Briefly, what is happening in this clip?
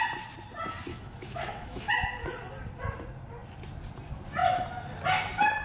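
An animal calling in short pitched cries, in three groups.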